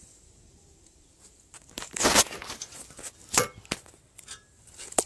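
Handling noise close to the microphone. A loud scraping rustle comes about two seconds in, then a few sharp knocks, as something falls.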